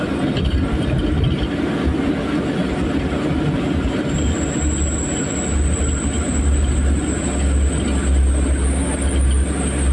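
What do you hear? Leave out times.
Truck engine running under way, heard from inside the cab on a rough dirt road, with a steady low rumble.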